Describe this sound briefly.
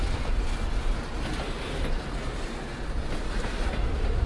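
Continuous welded rail work train moving on subway track.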